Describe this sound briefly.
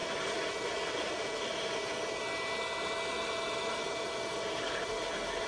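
Electric heat gun running, a steady rush of air with a whine from its fan motor, blowing hot air to shrink heat-shrink tubing.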